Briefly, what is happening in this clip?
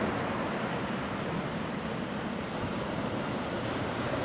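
Surf breaking on a sandy beach: a steady rush of small waves washing up the shore.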